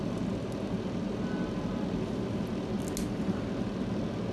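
Wire cutters snipping through an earphone cable next to its plug: one sharp snip about three seconds in, with a fainter click just after, over a steady low background hum.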